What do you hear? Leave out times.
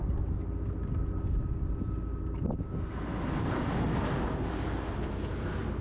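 Bass boat's outboard motor running low and steady at idle, with a faint steady higher tone above the rumble.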